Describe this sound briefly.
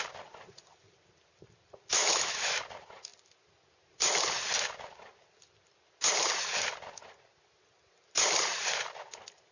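A Sig P228 9mm pistol fired in slow, deliberate single shots.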